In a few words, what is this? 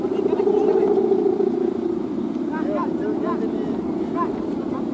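kite hummer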